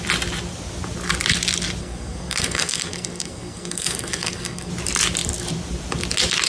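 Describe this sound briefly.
Knife cutting through the crisp, flaky crust of a baked byrek, the pastry layers crackling and crunching in short irregular bursts.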